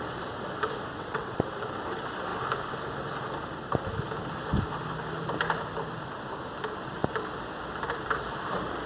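Steady rain hiss, with scattered sharp ticks of drops striking nearby surfaces.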